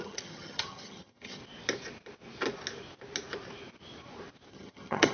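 Irregular small clicks and knocks as hands and a screwdriver work at the back of a Zenith tabletop radio's cabinet, with the loudest knock near the end.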